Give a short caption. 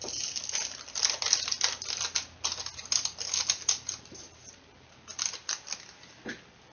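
Plastic zip bags of diamond painting drills crinkling as they are opened and handled, with many small clicks and patters as the little drills are tipped into a tray and into small plastic storage pots.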